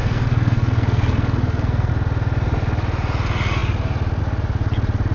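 Motorcycle engine running steadily at an even speed, a close, continuous drone with a rapid even pulse.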